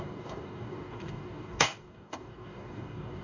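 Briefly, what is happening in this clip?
Hard plastic clicks and knocks from the shell and small parts of a Nerf blaster being handled and pulled apart on a workbench.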